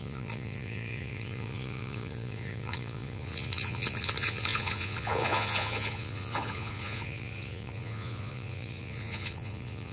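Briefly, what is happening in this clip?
Lake water splashing and trickling around a dog wading in the shallows.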